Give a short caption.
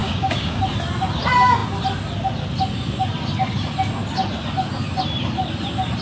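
Birds calling.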